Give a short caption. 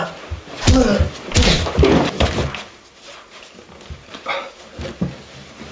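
Men scuffling in a fight.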